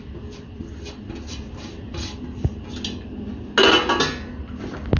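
Stainless steel plates clinking and scraping as chopped herbs and grated cauliflower are mixed by hand, with a ringing rattle of steel about four seconds in and a sharp knock just before the end.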